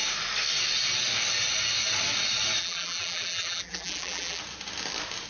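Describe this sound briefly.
Angle grinder grinding back weld beads on a steel frame: a steady loud grind with a couple of brief dips.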